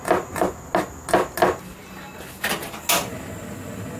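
Cleaver chopping garlic cloves on a cutting board: six quick knocks, about three a second, over the first second and a half. Then, after a short pause, a single sharp click about three seconds in.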